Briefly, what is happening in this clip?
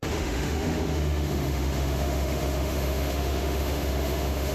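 Heavy diesel truck or machinery engine running steadily.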